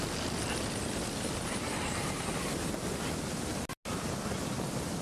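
Wind buffeting the microphone of a fast-moving camera: a steady low rushing rumble, which cuts out for an instant about three and a half seconds in.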